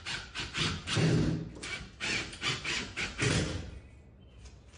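Cordless drill/driver running in short, rapid pulses as it drives screws to fasten the charger's wall-mounting bracket, with two louder knocks, one about a second in and one about three and a half seconds in. It stops about four seconds in.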